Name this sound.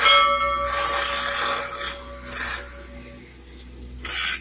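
angle grinder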